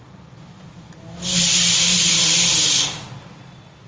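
A steady hiss that starts about one and a half seconds in, lasts about a second and a half and fades in and out.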